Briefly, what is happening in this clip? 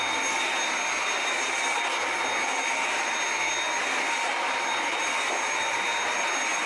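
Cordless stick vacuum cleaner running steadily: a constant rush of air with a high motor whine over it.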